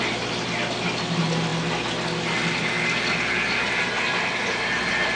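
Home aquarium's water circulation and air bubbler: a steady wash of bubbling, splashing water with a faint low hum.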